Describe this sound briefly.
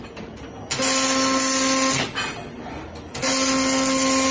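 Robotic MIG welding arc from a Fanuc Arcmate 100iD robot on a Lincoln R450 welding power source, laying a series of short welds.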